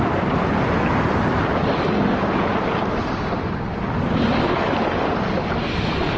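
Underwater rush of water, a steady whooshing noise that swells softly about two, four and a half and six seconds in.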